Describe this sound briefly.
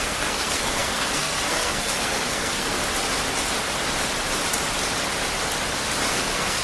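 Steady rain falling.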